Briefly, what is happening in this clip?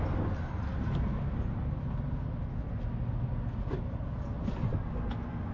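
Heavy diesel truck engine idling with a steady low hum over traffic noise on a bridge.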